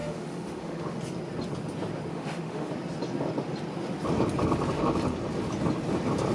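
Running noise inside a TTC Flexity Outlook streetcar as it moves off from a stop: a steady rumble of wheels on rails that grows louder about four and a half seconds in as the car picks up speed.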